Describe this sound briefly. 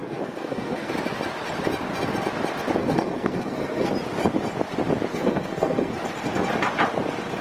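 Hitachi Zaxis 200 excavator's diesel engine working under load while it digs and loads a dump truck, with steady irregular knocks and clatter of the bucket and dirt clods striking the truck bed.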